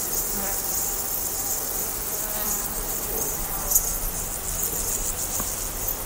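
Insects chirring steadily in a high, pulsing band, with a single sharp tick about four seconds in.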